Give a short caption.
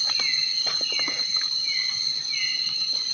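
Night insects: a steady, high-pitched trill that does not let up.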